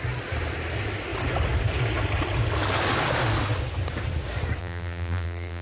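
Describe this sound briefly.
Small waves breaking and washing up a sandy beach.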